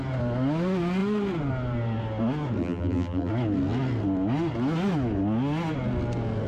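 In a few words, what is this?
dirt bike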